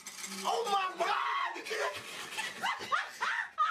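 Excited voices with high-pitched cries that rise sharply in the second half, breaking into laughter.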